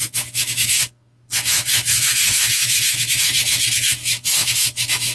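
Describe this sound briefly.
Fingers and palm rubbing soft chalk pastel into paper to blend it: a hissing scratch in quick back-and-forth strokes.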